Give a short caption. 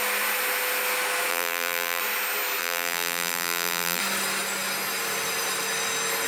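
Electric power tool switched on.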